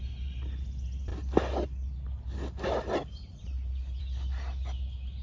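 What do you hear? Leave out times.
Birds chirping in short scattered calls, with a few sharp knocks of a cleaver striking a wooden cutting board as raw pork is chopped into small pieces, over a low steady rumble.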